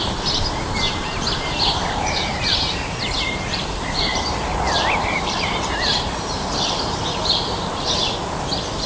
Approx. 0650hrs, early March 2021. Put my recorder in the open bathroom window. I had to have the gain up higher than I wanted as the sparrows are down in the side garden about 30 yards away. The crow sounds closer, perhaps on our neighbour's roof. Collared doves also cooing but faint.
The sound of our boiler is in the background.
ambience, chorus, collared, crow, Dawn, field-recording, Pennines, rural, South, sparrows, UK